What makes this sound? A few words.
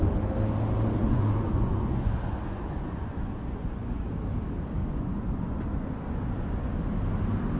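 vehicle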